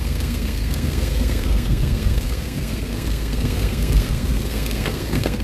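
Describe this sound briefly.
Heavy rain drumming steadily on a car's roof and windshield, heard from inside the moving car over a low road and engine rumble.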